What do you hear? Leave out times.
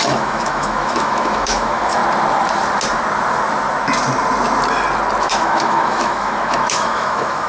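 Side cutters snipping the soldered component leads on a circuit board: single sharp clicks at irregular intervals.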